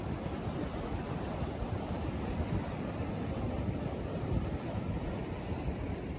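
Flash-flood water rushing in a fast, churning torrent past a footbridge: a loud, steady rush of water.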